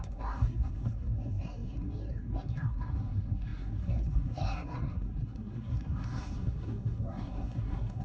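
A young child singing in a high voice, in short phrases with sliding pitch, inside a moving car, over the steady low rumble of the car's road noise.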